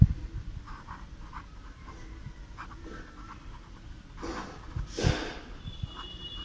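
Rorito Maxtron needle-tip gel pen writing cursive on lined notebook paper: the tip scratches faintly across the page, with a louder stroke about four and a half seconds in. A few dull low thumps at the very start.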